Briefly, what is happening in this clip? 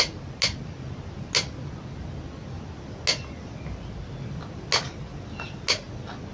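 Hot glue gun trigger clicking as a run of glue is squeezed out.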